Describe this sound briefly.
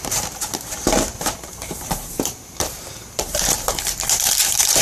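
Plastic trading-card packaging crinkling and tearing as it is handled and opened.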